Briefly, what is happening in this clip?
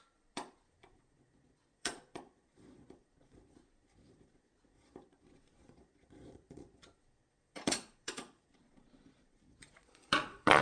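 Screwdriver turning a stainless steel screw with a lock nut and washer into a steel bracket plate: a steady run of small metal clicks and scrapes, with louder knocks now and then.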